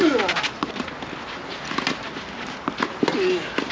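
Tennis balls being struck by rackets and bouncing on a hard court during a doubles rally: a series of sharp pops at irregular intervals, the loudest shortly after the start and about two seconds in.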